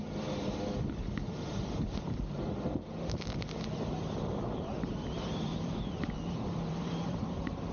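Motorboat engine running steadily under way, with wind buffeting the microphone and water rushing past the hull. A few short clicks sound about three seconds in.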